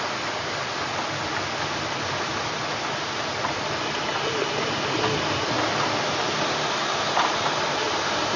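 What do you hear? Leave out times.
Heavy downpour: a steady rush of rain falling on trees and the ground.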